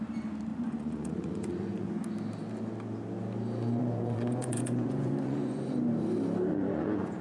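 A motor vehicle engine running, probably passing by: its steady hum grows louder, peaks about seven seconds in, then fades.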